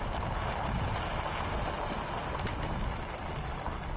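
Wind buffeting the microphone outdoors: a steady rushing with heavy, uneven low rumble.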